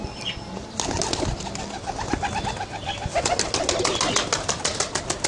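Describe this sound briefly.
Domestic pigeons: a few soft coos.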